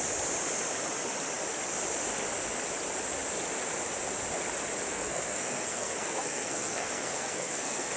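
Fast, shallow river current rushing and splashing over a rocky riffle, a steady rush of water.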